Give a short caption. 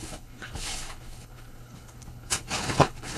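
Folding knife slitting the packing tape along the seams of a cardboard shipping box: several short scraping cuts, with the box shifted and handled between them.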